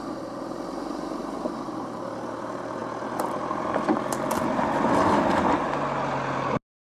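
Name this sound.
SUV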